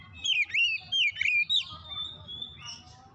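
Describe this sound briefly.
Oriental magpie-robin singing: loud phrases of quick, sweeping whistles and chirps, broken by short pauses.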